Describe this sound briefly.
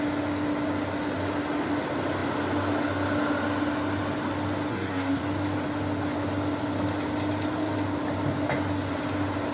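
Diesel engine of a Hyundai crawler excavator running steadily under load as it digs and loads a dump truck, with a steady hum over a fast low throb.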